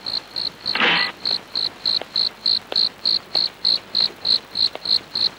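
Crickets chirping in an even rhythm of about three chirps a second, as a night ambience. A short, louder sound comes about half a second in.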